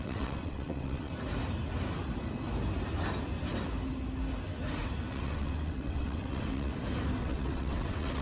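Freight train of autorack cars rolling past close by: a steady low rumble of steel wheels on rail, with scattered clicks and clanks.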